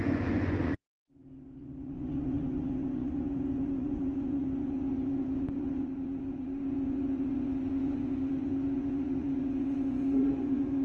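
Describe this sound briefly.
Steady machinery hum aboard a ship.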